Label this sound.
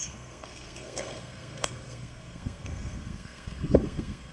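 baseball glove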